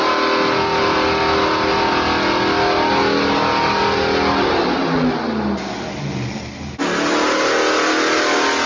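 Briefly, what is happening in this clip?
600 cubic inch big block Chevrolet V8 running on an engine dynamometer.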